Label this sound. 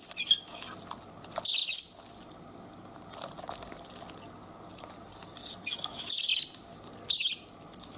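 budgerigar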